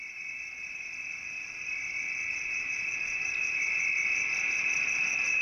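Crickets trilling: a faint, steady, high-pitched chirring that slowly grows louder.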